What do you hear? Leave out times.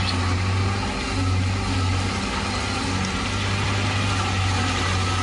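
Diesel engine of heavy earthmoving machinery running steadily.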